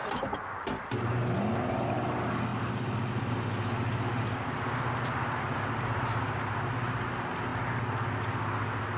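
Filling-station fuel dispenser pumping petrol into a car: a few clicks of the nozzle trigger, then a steady hum of the pump and rush of fuel from about half a second in.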